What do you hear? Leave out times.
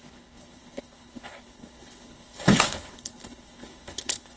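Cats scuffling and moving around cardboard boxes on a wooden floor.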